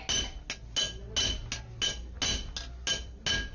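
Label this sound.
hammer on anvil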